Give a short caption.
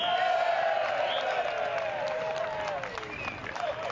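Players and spectators shouting across a floodlit football pitch.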